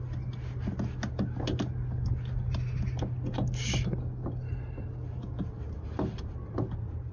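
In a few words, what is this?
clicks and hum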